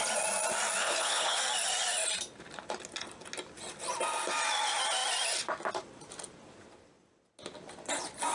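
Cordless screwdriver driving small wood screws through plastic model train track into a wooden shelf, in three runs of a second or two each, with light clicks between.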